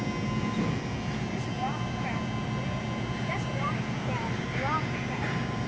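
Steady low mechanical hum of live-seafood tank pumps and aerators, with faint voices in the background.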